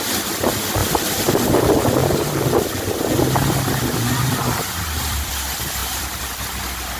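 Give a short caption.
Outboard motor of a small river boat running under way, its note wavering up and down, with water rushing past the hull and wind buffeting the microphone.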